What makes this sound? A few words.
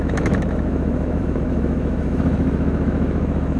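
motorcycle engine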